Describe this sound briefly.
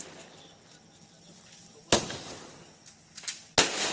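Aerial firework shots going off.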